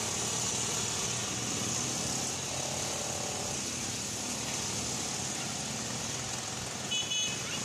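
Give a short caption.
Engines of a line of ATVs (quad bikes) running as they ride off along the road, a steady low rumble.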